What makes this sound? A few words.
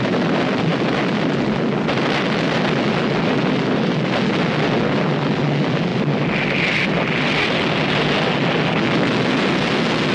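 roar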